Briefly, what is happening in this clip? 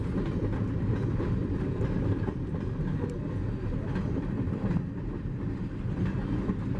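Empty mineral hopper wagons of a long freight train rolling past, their wheels clattering steadily over the rail joints.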